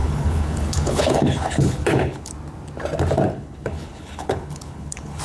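Hands handling a cardboard watch box, its fabric cushion and a paper booklet on a wooden table: a few irregular knocks, taps and rubs over a steady low hum.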